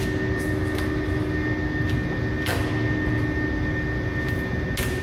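Vinyl wrap film on a car's trunk lid crackling in a few sharp, short snaps as it is pulled and lifted by hand, the loudest about two and a half seconds in and near the end. Under it runs a steady low drone with a constant hum.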